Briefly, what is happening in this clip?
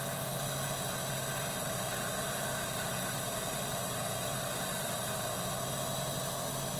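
Restored vintage watchmaker's lathe running steadily under a light cut as a hand-held tool parts off a small screw. It makes an even hum with a high whine over it.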